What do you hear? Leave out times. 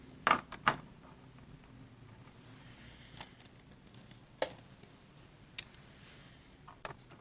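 Metal coins clicking and clinking against one another as they are set by hand onto coin stacks. The clicks are sharp and come at irregular intervals, with short pauses between them.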